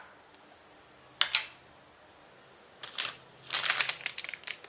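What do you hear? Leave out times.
Scattered short clinks and knocks of kitchen utensils and cookware being handled.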